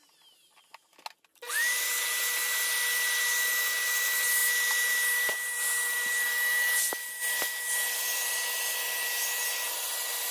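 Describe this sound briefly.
Vacuum cleaner running with a steady high motor whine while its narrow nozzle sucks dust off plastic panels and grilles.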